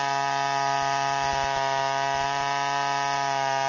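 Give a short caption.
Stihl 070 two-stroke chainsaw ripping lengthwise through a gmelina log in freehand milling, the engine running under load.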